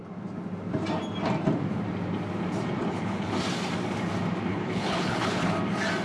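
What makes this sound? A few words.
oven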